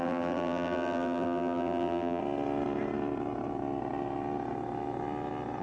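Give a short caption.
DLE 55 single-cylinder two-stroke petrol engine and propeller of a large radio-controlled Tiger Moth biplane model in flight.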